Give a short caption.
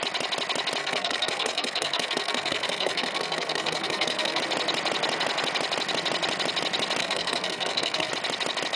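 1936 Briggs & Stratton WM single-cylinder air-cooled engine running steadily, firing in quick, even beats.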